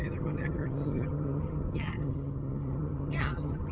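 Steady low rumble of road and tyre noise heard inside a moving car's cabin on a bumpy road, with short bits of voices over it.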